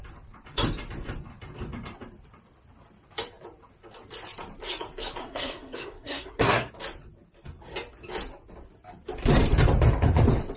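Metal clicks, knocks and clatter of hand tools and parts being worked on a scooter's front wheel and brake, with a run of quick clicks about three a second midway and a louder, longer rattle near the end.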